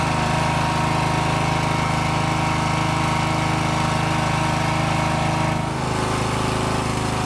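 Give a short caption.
Electric starter cranking the 14.5 hp Briggs & Stratton overhead-valve engine on a Murray riding mower.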